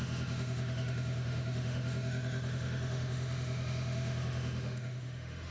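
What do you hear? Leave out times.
Sailboat's inboard diesel engine running steadily, heard loud and close from inside the hull.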